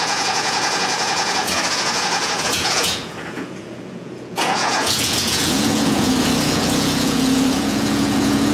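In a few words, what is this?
car engine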